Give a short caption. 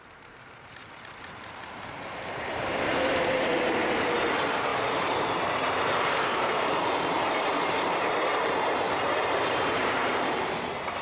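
Passenger train hauled by two ED79 electric locomotives.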